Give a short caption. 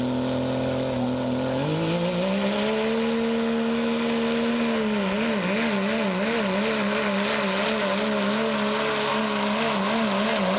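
Diesel 4x4 pickup pulling a sled. Its engine idles steadily.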